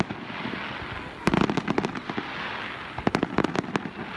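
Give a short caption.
Aerial firework shells bursting in rapid, irregular succession, sharp booms one after another.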